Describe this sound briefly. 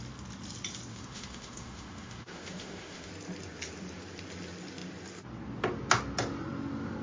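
An egg frying in hot oil in a small non-stick pan on a gas hob.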